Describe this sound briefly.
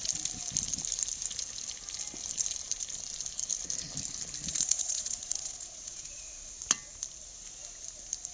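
Malpua batter deep-frying in hot oil in an iron kadai.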